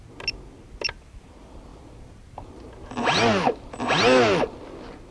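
Electric brushless motor and pusher propeller of a Mini Talon model plane blipped twice, each time spinning up and back down within about half a second: a pre-launch throttle check. Two short faint ticks come about a second earlier.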